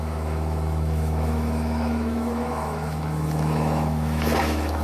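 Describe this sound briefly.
Bees buzzing around an opened wild hive: a steady hum made of several overlapping, wavering tones.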